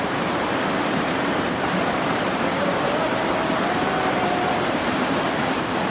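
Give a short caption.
Steady rushing of a rocky stream and small waterfall.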